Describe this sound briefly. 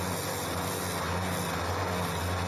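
Stihl pressure washer running steadily, its motor and pump humming under the hiss of the water jet striking the patio paving.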